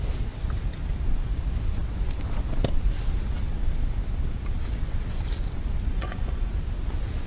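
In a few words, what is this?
fire steel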